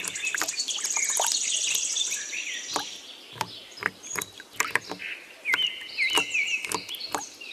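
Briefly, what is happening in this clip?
Birds chirping and twittering.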